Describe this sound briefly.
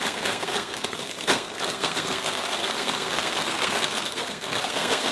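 Plastic grow bag crinkling as it is kneaded and tumbled, with the straw pellets and grain spawn inside shifting and rustling: mixing the spawn through the substrate. A dense, steady crackle throughout.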